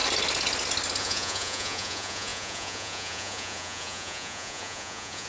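1912 Stanley Steamer Mountain Wagon passing close by and moving away, a fast mechanical clatter that is loudest at first and fades over the next few seconds.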